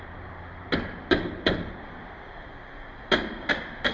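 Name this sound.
knocking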